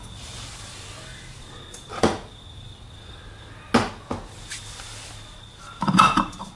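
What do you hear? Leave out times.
Metal rear sprocket being set on and lifted off a motorcycle wheel hub's studs: scattered sharp metallic clinks and clanks.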